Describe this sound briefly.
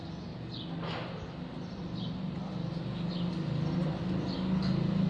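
A low, steady engine hum that grows gradually louder.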